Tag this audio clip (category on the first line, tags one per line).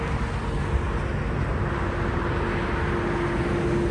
Sound effects > Vehicles
car
highway
road